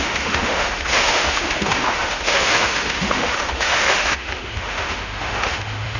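Stream of water pouring and splashing into an aluminium basin of plucked quail carcasses, coming in surges; it stops about four seconds in.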